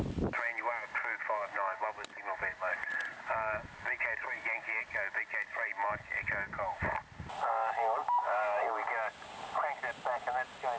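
A distant amateur station's voice on 40 m single sideband (7160 kHz LSB) coming from the loudspeaker of the home-built Knobless Wonder transceiver: thin, narrow-band speech over a faint hiss.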